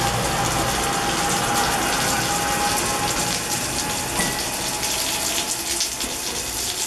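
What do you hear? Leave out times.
New Jersey Transit electric commuter train pulling out of the station: a low rumble and a steady whine that rises slightly in pitch as it gets moving, with a couple of sharp clicks along the way.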